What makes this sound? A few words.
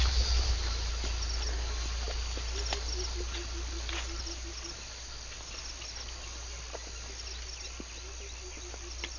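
frogs and insects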